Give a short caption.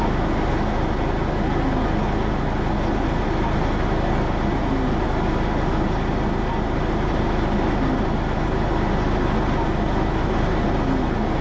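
Hino PA-KR234J1 city bus's diesel engine and running gear heard from inside the passenger cabin, running at a steady, unchanging level.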